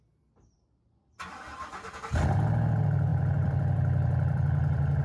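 Ford F-150 pickup's engine cranked by the starter for about a second, then catching about two seconds in and settling into a steady, loud idle.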